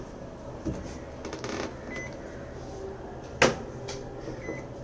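Low room noise with one sharp knock about two-thirds of the way through and a lighter one about a second in.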